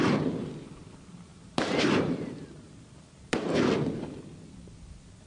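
Three shots from a scoped AR-style rifle, about two seconds apart. Each sharp crack is trailed a fraction of a second later by a rolling report that fades over about a second.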